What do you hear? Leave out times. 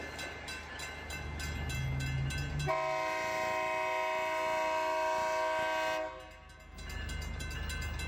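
BNSF 3GS21B genset switcher locomotive running as it moves slowly, with its air horn sounding the grade-crossing signal.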